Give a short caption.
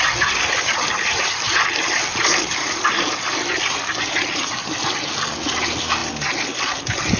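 Cow being milked by hand: repeated jets of milk squirting into a metal bucket and splashing onto the milk already in it.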